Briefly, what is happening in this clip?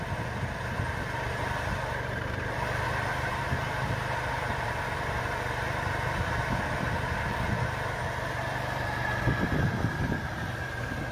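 Portable sawmill's gas engine running steadily under load as its saw is pushed through a large walnut log, cutting the first slab off the log.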